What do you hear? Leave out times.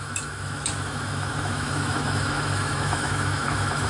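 Pot of broth boiling on the stove, a steady bubbling, over a steady low hum.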